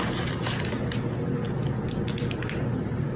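Shredded cheddar cheese being shaken from its bag and scattered by hand onto a pizza: a faint, light patter with a few soft clicks.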